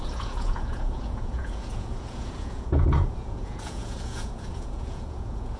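Water trickling from a glass pitcher onto corn-starch packing insulation in a glass bowl, with a single dull thump about two and a half seconds in, the loudest sound here. Just after it comes a brief wet squish as the soaked insulation is pressed down into the water.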